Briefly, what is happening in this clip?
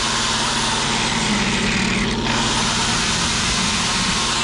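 Electric angle grinder cutting through a steel roller-chain link to grind it off.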